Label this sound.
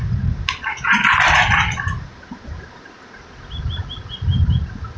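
toy car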